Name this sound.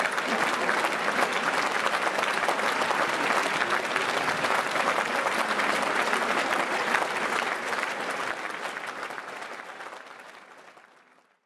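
applause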